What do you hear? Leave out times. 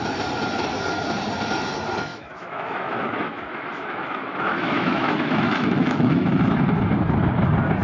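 Lockheed Martin F-35's single F135 turbofan: steady jet noise with a thin high whine.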